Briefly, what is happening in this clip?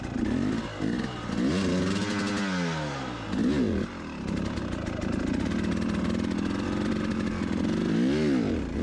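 KTM 300XC-W single-cylinder two-stroke dirt bike engine revving up and down over and over, its pitch climbing and falling as the throttle is worked through rough enduro terrain.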